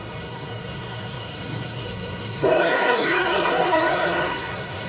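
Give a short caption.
Union Pacific GE AC4400CW locomotive horn sounding the grade-crossing signal.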